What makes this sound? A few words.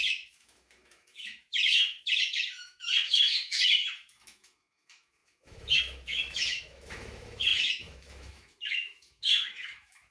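budgerigar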